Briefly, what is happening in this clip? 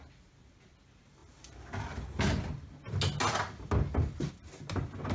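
Knocks and hollow thumps of the Park Tool BX-3 rolling toolbox's molded polypropylene case as it is tipped over and laid down on a wooden workbench.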